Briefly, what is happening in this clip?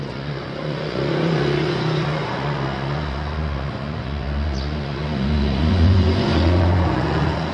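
Motor vehicle engine and road noise heard inside the cabin.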